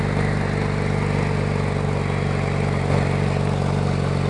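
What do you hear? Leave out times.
Porsche 996 911 Turbo's twin-turbo flat-six with an AWE Tuning exhaust idling steadily.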